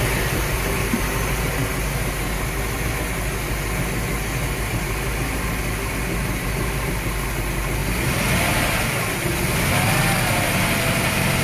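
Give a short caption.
Chris-Craft 305 V8 marine engine running steadily on a test run.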